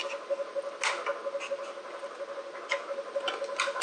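Scissors snipping a thin plastic candy-mold tray: a handful of sharp clicks at uneven intervals, the loudest about a second in and near the end.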